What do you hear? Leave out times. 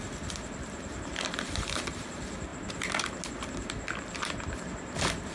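Bubble wrap and plastic packaging crinkling and crackling as hands handle and unwrap bubble-wrapped pouches. The crackles come irregularly and are sharp, some louder than others.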